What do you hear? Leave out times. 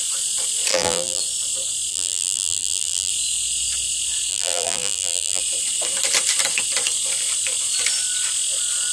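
Insects trilling steadily in the background.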